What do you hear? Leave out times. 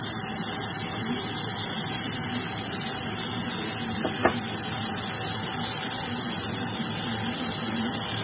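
50W fiber laser engraving a metal belt buckle: a steady high hiss and buzz as the beam ablates the metal and throws sparks, with a faint steady hum beneath.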